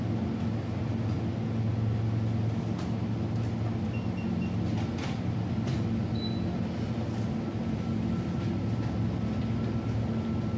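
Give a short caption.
Steady low hum of a convenience store's refrigeration and air-conditioning machinery, with a few faint clicks and short high beeps.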